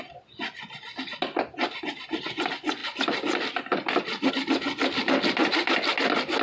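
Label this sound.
hand saw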